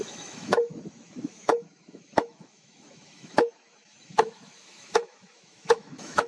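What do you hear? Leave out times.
Wood being struck again and again, typical of an axe chopping.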